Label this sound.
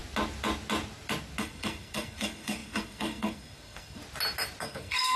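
hammer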